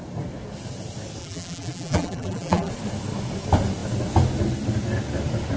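Electric tram, the preserved Leeds double-decker 399, running past close by with a steady hiss and low hum. Its wheels knock sharply on the track four times, in two pairs about half a second apart.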